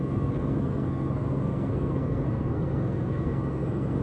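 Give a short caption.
Robinson R44 helicopter's six-cylinder Lycoming piston engine and rotor running, heard from inside the cabin.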